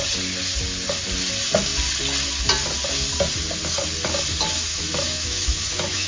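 Sliced pork with garlic and onion frying in oil in a stainless steel pan, sizzling steadily, while a plastic spatula stirs it, scraping and tapping against the pan now and then, with a couple of sharper knocks in the first half.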